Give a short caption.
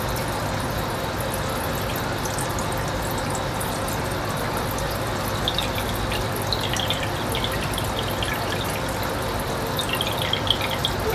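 Steady running water, with scattered clusters of light drips.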